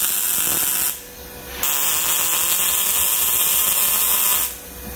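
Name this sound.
MIG welder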